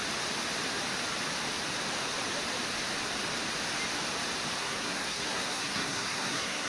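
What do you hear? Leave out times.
Steady rush of river water, an even noise that does not change.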